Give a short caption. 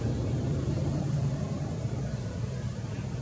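A motor vehicle's engine running nearby.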